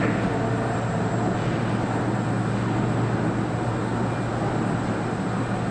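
Steady factory machinery noise: a loud, even low hum with a hiss over it, from a car-body conveyor line and plant equipment running.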